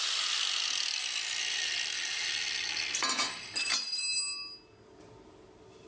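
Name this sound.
angle grinder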